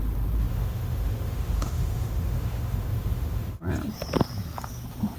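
A dog at a steel bowl of soaked kibble, over a steady low rumble. After a cut about three and a half seconds in, a metal spoon clinks and scrapes in the steel bowl as the food is stirred.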